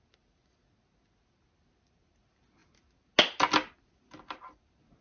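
Combination wire stripper/crimper snipping through the red lead of an inline fuse holder: a sharp cut about three and a half seconds in, followed by a few lighter clicks of the tool.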